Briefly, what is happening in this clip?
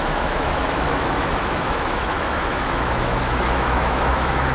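Steady rain with cars on a wet road: an even hiss of rain and tyre spray.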